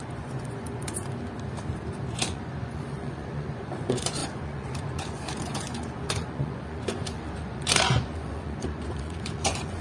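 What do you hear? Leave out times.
Scattered small clicks and taps of metal tweezers and a coin-cell watch battery as the battery is handled and fitted into a quartz watch movement.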